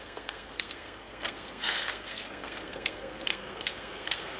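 Footsteps of hard-soled shoes clicking on a hard floor at an unhurried walking pace, with a brief soft hiss about two seconds in.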